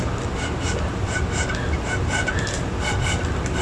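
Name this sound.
breath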